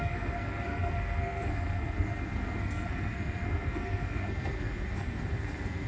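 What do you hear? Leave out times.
Two coupled Regio 2N double-deck electric trains running past on the platform track: a steady low rumble of wheels on rail, with a faint steady whine above it.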